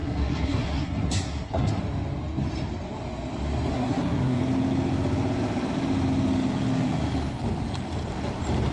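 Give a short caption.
Peterbilt 520 McNeilus ZR side-loader garbage truck running as it pulls up and stops, with a hiss of air brakes.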